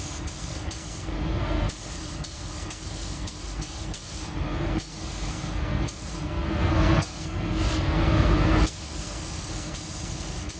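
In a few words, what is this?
spray gun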